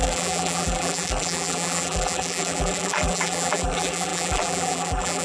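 Hands handling a wire splice and electrical tape: a few sharp clicks and crackles, the loudest about three seconds in, over a soft low thump that repeats about three times a second.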